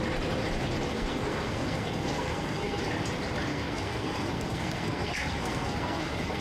Sound effects > Natural elements and explosions
250629 Albi Rue Rinaldi pontvieux - underground water - Mke600
Subject : Recording a closed Culvert Date YMD : 2025 June 29 Sunday Morning (07h30-08h30) Location : Albi 81000 Tarn Occitanie France. Sennheiser MKE600 with stock windcover P48, no filter. Weather : Sunny no wind/cloud. Processing : Trimmed in Audacity. Notes : There’s “Pause Guitare” being installed. So you may hear construction work in the background. Tips : With the handheld nature of it all. You may want to add a HPF even if only 30-40hz.
2025, closed, 81000, Sunday, Shotgun-mic, MKE600, Early-morning, June, underground, Albi, Occitanie, France, Outdoor, Hypercardioid, Morning, water, stream, Culvert, City, Tarn